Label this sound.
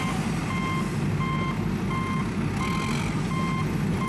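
reversing alarm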